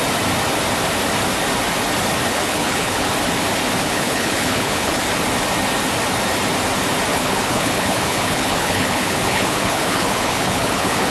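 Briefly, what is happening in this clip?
Wesumat rollover car wash gantry running with a loud, steady rushing noise as it travels along the car, with a faint high steady tone underneath.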